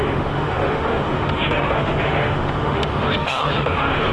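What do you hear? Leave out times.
Steady cockpit drone of a Cessna Citation 501 business jet in flight, its engine and slipstream noise heard from the flight deck, with a steady low hum underneath.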